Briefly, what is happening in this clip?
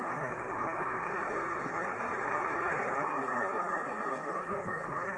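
Steady street traffic noise with a vehicle engine running.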